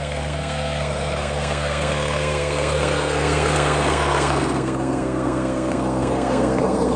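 Motorized Tasco TF 820 knapsack sprayer running steadily, driving mist out of a modified six-nozzle spray boom: a steady drone with a hiss over it. It cuts off suddenly at the end.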